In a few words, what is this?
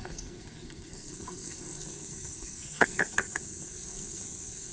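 animal calls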